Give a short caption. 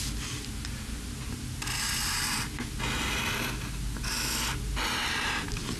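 Wooden pencil drawing lines on paper.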